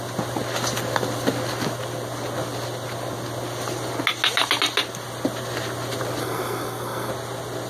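Cane Corso puppy tugging and dragging a plush toy across carpet: soft rustling and scattered small ticks, with a quick run of about seven sharp clicks a little past halfway.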